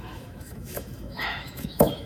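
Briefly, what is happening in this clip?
Sharp taps and clicks of a laminator's circuit board, wires and tools being handled, about five in all.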